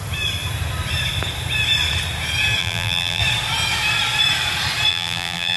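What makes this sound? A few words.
animal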